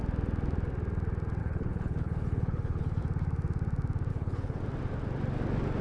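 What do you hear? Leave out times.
Royal Enfield Classic 350's single-cylinder engine running steadily in gear as the motorcycle rides along.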